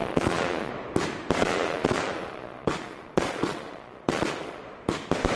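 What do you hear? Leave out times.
Riakeo Exodus firework compound cake firing.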